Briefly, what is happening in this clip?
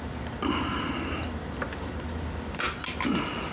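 Scattered clicks, knocks and rattles of gloved hands and tools working at the plastic wiring connector on a Jeep TJ's air-conditioning compressor, a connector that will not unlock.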